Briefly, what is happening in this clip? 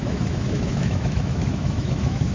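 Cruiser and touring motorcycle engines rumbling steadily as bikes ride slowly past through a crowded street, under the chatter of a large crowd.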